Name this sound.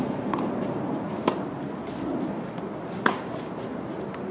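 tennis ball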